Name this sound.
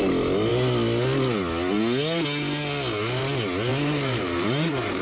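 dirt bike engine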